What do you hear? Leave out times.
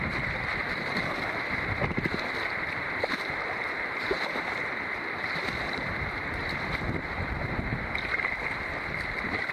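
Steady rushing of fast-flowing river water at a set of rapids.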